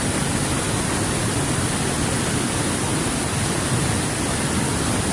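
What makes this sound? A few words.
waterfall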